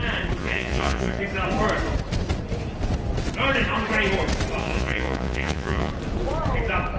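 People talking indistinctly over a steady low rumble, with the hoofbeats of polo ponies galloping on grass.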